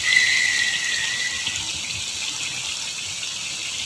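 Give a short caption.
Masala frying in a karahi as raw fish pieces are laid into it: a steady sizzling hiss that slowly fades.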